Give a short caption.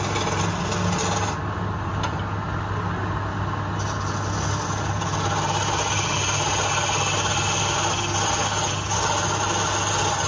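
Hand-held flat chisel scraping a palm-wood blank spinning on a wood lathe, over the lathe motor's steady hum.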